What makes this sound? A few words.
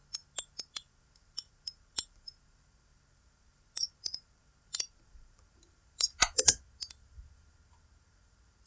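computer mouse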